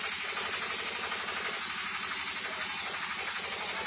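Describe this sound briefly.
A loud, continuous rapid rattle of sharp impacts, running on without a break.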